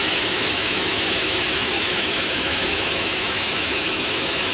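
Pet grooming blow dryer running steadily, blowing air over a dog's coat.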